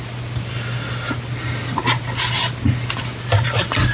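Hard plastic snap-together model-kit parts being handled and fitted. It is faint at first, then a brief rustle and a few light plastic clicks in the second half, the last one sharper, over a low steady hum.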